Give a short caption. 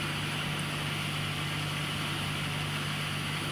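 Rotary drum charcoal carbonization furnace running.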